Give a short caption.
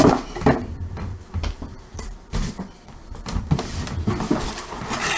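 Cardboard mailing box being torn open by hand.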